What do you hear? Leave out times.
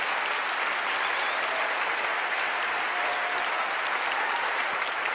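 Large audience applauding steadily, a sustained ovation of many hands clapping at once.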